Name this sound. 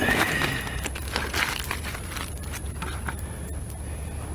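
aluminium foil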